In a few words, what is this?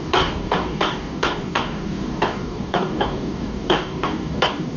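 chalk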